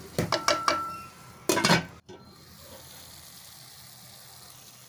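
Spatula clinking and scraping against a steel pan while chopped green vegetables are stirred, a quick run of sharp knocks with a brief ringing tone in the first two seconds. After a break, a faint steady sizzle of the vegetables frying.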